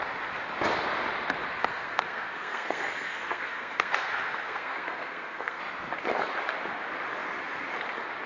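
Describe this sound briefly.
Ice hockey play: a steady scraping rush of skates on the ice, broken by scattered sharp clacks of sticks and puck.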